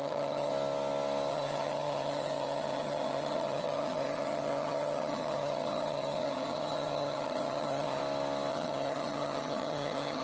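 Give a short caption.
Mariner 2.5 hp single-cylinder two-stroke outboard motor running steadily under way, a buzzy engine note.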